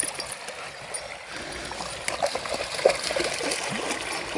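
Shallow stream running over stones, trickling and gurgling at the water's edge.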